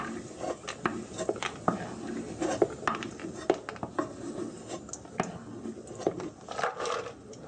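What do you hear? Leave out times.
A metal spoon scraping and clinking repeatedly against a frying pan as fried almonds are scooped out of hot oil and put into a blender jar, with the oil sizzling lightly underneath.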